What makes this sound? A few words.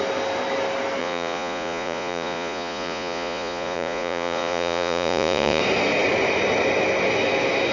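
carpet cleaner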